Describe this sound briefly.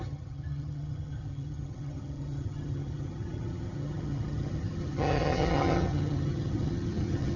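Union Pacific freight train's diesel locomotives approaching and passing, engines rumbling louder as they near.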